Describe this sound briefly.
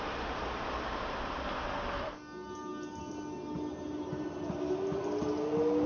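Manchester Metrolink T68 trams in service: a traction motor whine rises in pitch as a tram pulls away.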